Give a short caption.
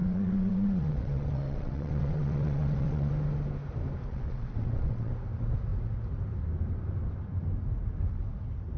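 In-cabin sound of a Volkswagen Taigun GT's 1.5 TSI turbocharged four-cylinder petrol engine on the move, over a steady road rumble.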